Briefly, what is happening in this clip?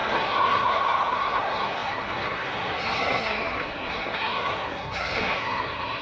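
Basketball game in a gym: crowd voices echoing in the hall and a basketball bouncing on the wooden floor.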